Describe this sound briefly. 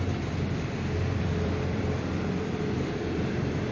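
N class diesel-electric locomotive N459 pulling away with its train, the engine running under power with a deep steady drone.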